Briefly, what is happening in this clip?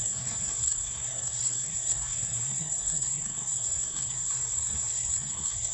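Steady, high-pitched drone of insects such as crickets or cicadas, unbroken throughout.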